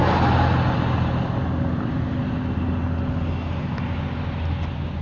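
Low, steady rumble of distant road traffic, briefly louder at the very start.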